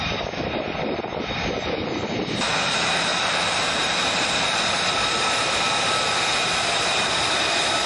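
F-35B Lightning II's Pratt & Whitney F135 turbofan. First a rumble as the jet rolls along the runway, then, about two and a half seconds in, a steady high-pitched whine with several held tones as it taxis close by at low power.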